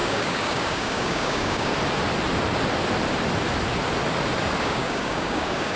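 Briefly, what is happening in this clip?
Surf breaking and washing up a sandy beach, a steady rushing noise that never lets up.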